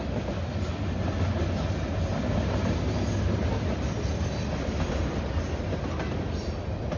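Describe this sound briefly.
Freight train cars, covered hoppers and tank cars, rolling past at close range: a loud, steady rumble of steel wheels on rail with frequent clicks and clatter throughout.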